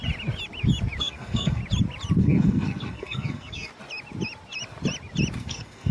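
A crowd of ducklings peeping continuously in short, high, overlapping chirps. Under the peeping are soft low rustles and bumps as the ducklings are scooped by hand into a wicker basket, loudest about two seconds in.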